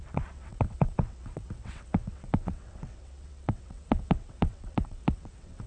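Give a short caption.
Stylus tapping and clicking on a tablet screen during handwriting.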